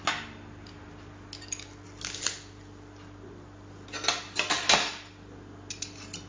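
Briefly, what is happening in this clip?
Metal garlic press squeezing garlic cloves, with scattered metallic clicks and clinks of the press and a knife scraping it against an enamel bowl.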